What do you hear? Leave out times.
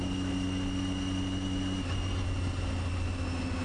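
Triumph Daytona 675R three-cylinder engine running on the move, its note stepping up and down in pitch.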